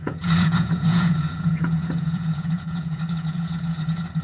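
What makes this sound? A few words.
car engine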